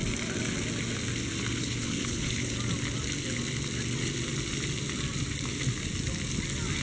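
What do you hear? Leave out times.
Splash pad water jets spraying with a steady hiss.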